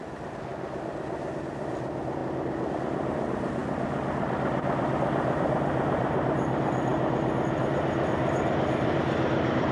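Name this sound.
freight train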